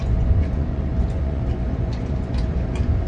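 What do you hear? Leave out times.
A dog licking and smacking its lips on sticky peanut butter.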